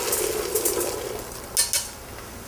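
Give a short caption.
Boiled somen noodles and their hot water poured from a saucepan through a mesh strainer into a stainless stockpot.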